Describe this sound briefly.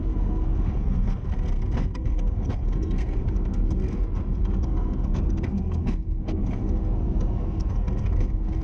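Kubota SVL75-2 compact track loader working, its four-cylinder diesel engine running steadily at high speed, with many small knocks and rattles from the machine.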